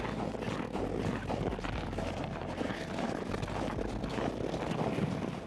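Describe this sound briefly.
Footsteps crunching through frozen snow and dry brush, a dense, irregular run of crunches and crackles.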